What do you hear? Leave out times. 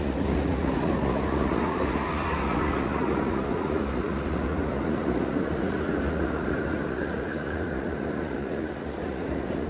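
A New York City subway train on the IRT Lexington Avenue line moving along the platform: a loud rumble of wheels on rail.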